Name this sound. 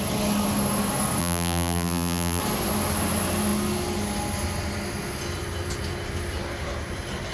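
freight train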